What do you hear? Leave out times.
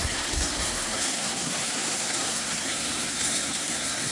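Water of a small mountain waterfall rushing and trickling down over rocks, a steady rushing hiss.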